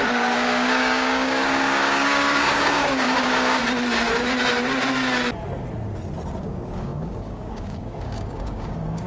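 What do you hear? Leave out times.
Two race cars driven flat out on a circuit, their engines rising and falling in pitch through gear changes and corners, with brief tyre squeal. The cars are a tuned Nissan Skyline GT-R R32 with its twin-turbo straight-six and a front-wheel-drive JTCC Toyota Sprinter Marino. The sound changes abruptly several times.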